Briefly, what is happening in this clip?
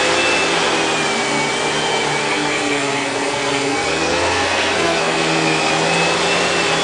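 Kenmore Progressive canister vacuum cleaner running with its power nozzle on carpet: a steady motor whine and hum whose pitch wavers slowly up and down. The canister has a Panasonic-made motor, a larger, slightly inferior version that sounds odd for this line of Panasonic-built Kenmore canisters.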